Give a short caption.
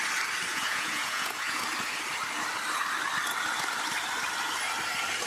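HO scale model train running close to the microphone: steady whirring and rattling of the motor and small metal wheels on the track, with a faint steady whine.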